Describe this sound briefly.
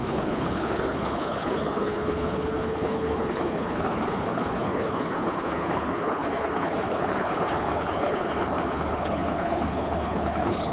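A ScotRail High Speed Train's class 43 diesel power car running beside the platform with a steady deep hum.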